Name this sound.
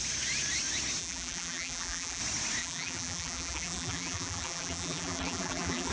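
car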